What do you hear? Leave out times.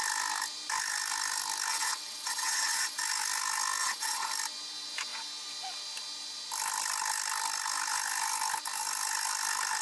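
Lathe tool cutting a wooden hammer-handle blank mounted off-centre for offset turning, spinning at 750 RPM.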